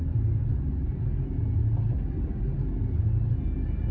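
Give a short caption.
Engine and road rumble of a moving vehicle, heard from inside the cabin: a steady low drone.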